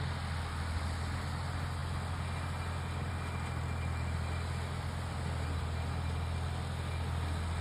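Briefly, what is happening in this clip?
Farm tractor engine running steadily as it pulls a John Deere 410 round baler: a constant low engine hum.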